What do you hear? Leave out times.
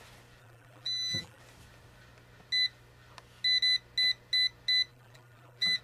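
Non-contact voltage tester pen beeping at a well pump's pressure switch terminals.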